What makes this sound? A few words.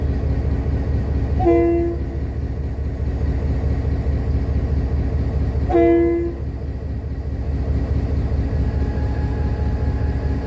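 train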